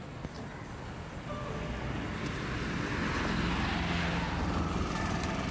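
Road traffic: a motor vehicle's engine and tyre noise builds as it approaches and passes close by, loudest about three and a half to four and a half seconds in.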